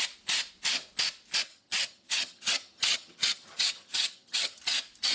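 Aerosol can of sand texture spray paint, spraying in short, even hissing bursts about three times a second.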